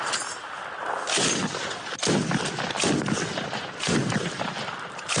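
Kord 12.7 mm heavy machine gun firing a string of short bursts, about six, spaced roughly a second apart, each trailing off after the shots.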